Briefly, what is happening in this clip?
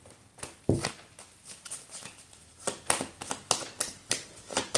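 Tarot cards handled and shuffled by hand.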